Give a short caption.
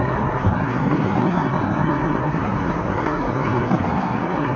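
Steady city road traffic: a continuous rush of passing cars and engines.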